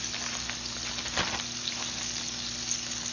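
Whiting fillets deep-frying in hot oil in a cast-iron skillet: a steady sizzle with small crackling pops.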